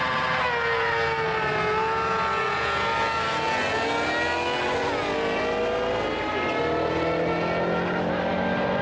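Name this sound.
race engines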